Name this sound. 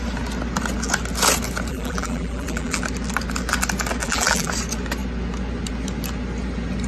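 blister pack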